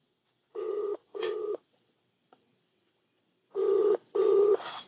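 Telephone ringback tone of an outgoing call: a low double ring, two short steady beeps a fraction of a second apart, heard twice about three seconds apart.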